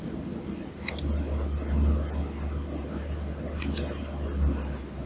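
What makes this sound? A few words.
computer mouse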